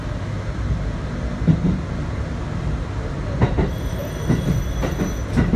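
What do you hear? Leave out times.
JR Hokkaido 721-series electric train running on the line, heard from inside the car: a steady low rumble and hum.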